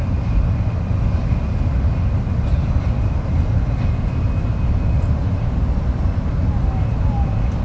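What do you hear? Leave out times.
Shinkansen bullet train running at speed, heard from inside the vestibule between cars: a steady deep rumble and rush with a faint high whine.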